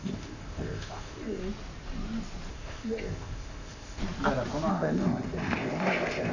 wooden corridor with sliding doors, squeaking wheelchair, people, rain
gardens sonority